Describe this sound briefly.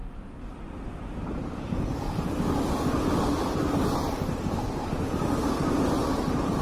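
A limited express electric train passes at speed.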